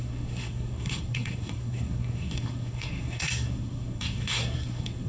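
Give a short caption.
Small clicks and rattles of hands working screws and plastic parts on a LulzBot TAZ 6 3D-printer extruder while taking off its fan and fan duct.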